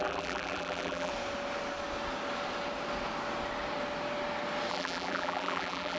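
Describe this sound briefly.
Boeing 767-300ER's twin turbofan engines running at low power as the airliner taxis: a steady rushing noise with a steady whine held through it.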